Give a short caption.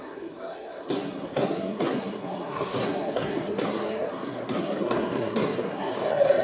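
Volleyball rally in an echoing indoor sports hall.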